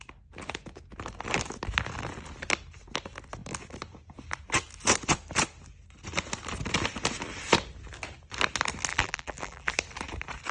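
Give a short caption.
Sheet of white paper folded into an envelope, crinkling and crackling as it is handled and torn open by hand.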